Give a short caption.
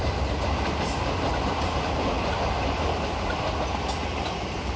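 The passenger coaches of a diesel-hauled express rolling past, their wheels clacking over rail joints.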